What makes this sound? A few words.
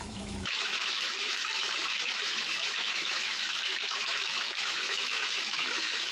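running water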